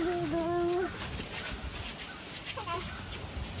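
A child's voice holding a long drawn-out sung or called note that sinks a little and wavers before stopping about a second in, followed by a brief faint call near the end.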